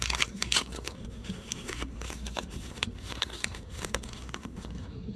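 Crinkling and tearing of a small Foodie Mini Brands wrapper packet being pulled open by hand: a dense run of sharp crackles in the first second, then scattered crinkles that stop about five seconds in.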